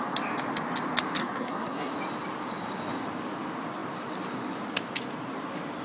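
Quick light taps and small splashes of a toddler's rubber wellington boots stepping in a shallow puddle on pavement, a rapid run of them in the first second and a half and a few more near the end, over steady faint outdoor background noise.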